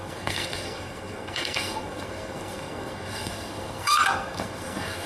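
Sheet of paper being folded and creased by hand on a wooden table: soft rustles and crinkles, with a brief, much louder sound about three and a half seconds in.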